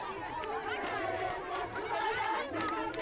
Urban Centre, Binga, Zimbabwe - Women's March to Freedom Square
recordings from the first public celebration of International Women’s Day at Binga’s urban centre convened by the Ministry of Women Affairs Zimbabwe